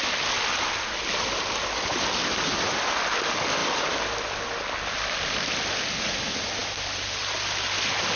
Dois de Julho, Salvador - BA, Brasil - Roza/Azul
Som do mar batendo nas pedras do solar do unhão. Em Salvador, ao lado do MAM da Bahia.
Utilizando Zoom
Feito por Raí Gandra para a disciplina de Sonorização I UFRB Marina Mapurunga